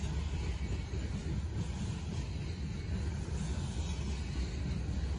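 Freight train's steel-wheeled open-top gondola cars rolling slowly past on the rails, a steady low rumble without letup.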